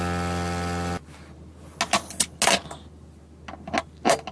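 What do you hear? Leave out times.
Bench grinder running steadily while a screwdriver bit is ground on its wheel.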